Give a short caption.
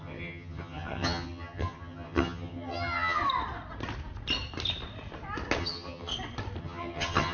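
Badminton rally on a wooden hall floor: sharp, irregular racket-on-shuttlecock hits and brief high shoe squeaks, with voices in the background.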